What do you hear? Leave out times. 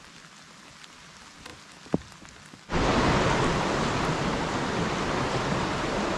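Light rain hiss with a few sharp drip ticks.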